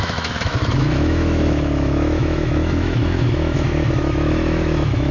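Small off-road motorbike engine running close by, picking up about a second in and then holding a steady, slightly wavering note.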